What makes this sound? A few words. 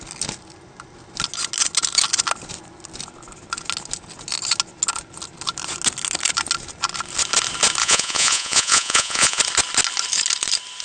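wood handling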